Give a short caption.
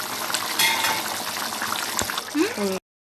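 Fish curry boiling in an open pan.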